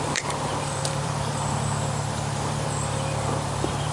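A single sharp snip of hand pruning shears cutting through wire-cored plant tie, about half a second in, followed by a steady low hum.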